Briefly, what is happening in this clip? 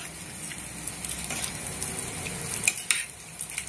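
Squid and shrimp frying in a wok with a steady sizzle, while a spatula scrapes and knocks against the pan as the food is stirred, in many short sharp clicks.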